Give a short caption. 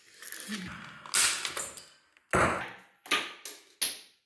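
Clear plastic packaging crinkling and rustling, with scattered small clicks and taps, as a tiny doll accessory is unwrapped by hand.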